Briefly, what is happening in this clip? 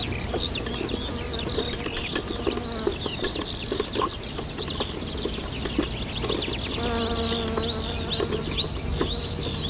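Summer meadow ambience: many small birds twittering and chirping continuously, with insects buzzing.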